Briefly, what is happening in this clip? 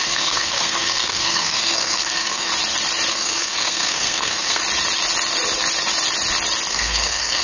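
String beans and chicken liver sizzling steadily as they stir-fry in a pan.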